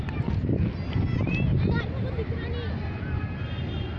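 Children's voices calling out briefly across an outdoor cricket field, over an uneven low rumble on the microphone that is strongest in the first two seconds.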